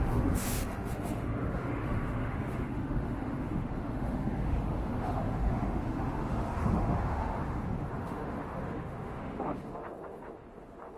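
City street traffic: a steady rumble of passing cars and engines, fading over the last couple of seconds.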